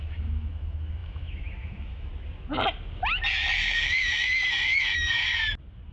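Baby macaque screaming: a short yelp about two and a half seconds in, then a rising squeal that turns into one long high-pitched scream of about two seconds, which cuts off suddenly.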